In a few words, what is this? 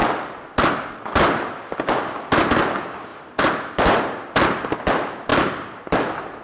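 firecracker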